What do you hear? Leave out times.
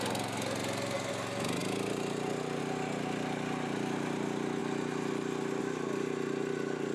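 Power tiller engine running under load as the machine pulls through flooded paddy mud.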